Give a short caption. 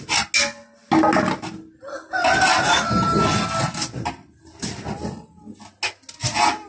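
Domestic turkeys gobbling several times.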